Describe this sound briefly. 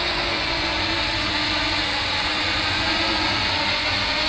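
Electric motors and propellers of a scratch-built foam multirotor shaped as a flying saucer, hovering.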